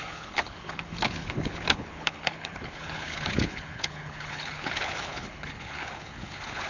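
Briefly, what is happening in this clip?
Interlocking plastic turf-protection floor panels clacking and knocking as they are set down, slid into place and snapped together, with many scattered sharp clicks and thumps and some footsteps on the laid floor.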